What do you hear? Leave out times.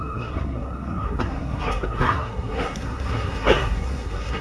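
Caterpillar 316EL excavator's diesel engine running steadily, heard from inside the cab.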